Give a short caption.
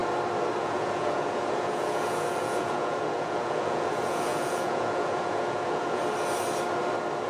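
Hand-worked wooden strip rubbed with a steel tool.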